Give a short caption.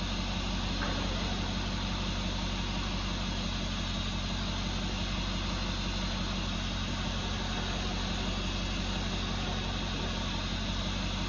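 A vehicle engine running steadily.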